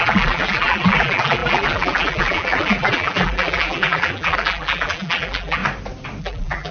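Audience applauding: a dense round of clapping that thins to a few scattered last claps about six seconds in.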